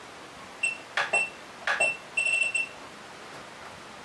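Wanptek TPS605 bench power supply's front panel beeping as its buttons are pressed to set the current limit: single short high beeps, then several in quick succession near the end, with two sharp clicks in between.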